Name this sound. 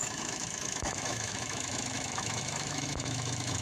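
engine parts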